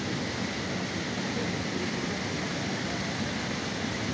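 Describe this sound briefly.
Waterfall spilling into a fast-flowing, foaming river: a steady, even rush of water.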